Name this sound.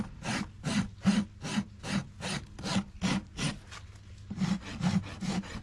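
hoof rasp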